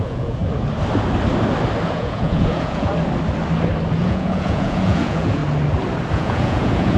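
Ocean surf washing onto a beach, with wind on the microphone and a steady low hum underneath.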